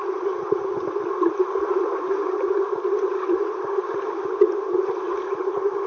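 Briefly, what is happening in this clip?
Muffled, steady rush of pool water as picked up by a camera submerged underwater, with occasional faint knocks.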